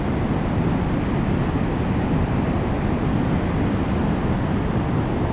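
Steady rush of a waterfall and whitewater rapids close by, an even noise heaviest in the low end.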